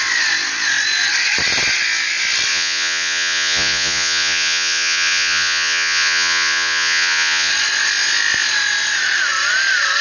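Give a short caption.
Corded circular saw ripping along the length of a wooden board.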